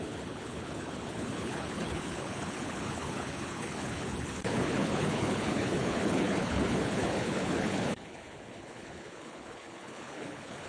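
Flash-flood water rushing through a rambla as a steady rushing noise. It jumps louder about four and a half seconds in and drops sharply quieter about eight seconds in.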